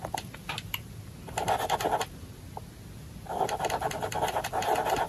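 Small paintbrush mixing paint on a paper palette: a faint scratchy swishing, once briefly about one and a half seconds in and again for almost two seconds from about three and a half seconds in, with a few light taps of the brush.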